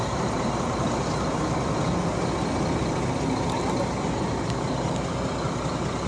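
A boat's engine idling steadily.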